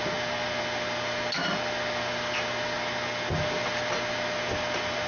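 Small hard tools and parts being handled: one sharp clack about one and a half seconds in, then a few lighter knocks, over a steady low hum in the room.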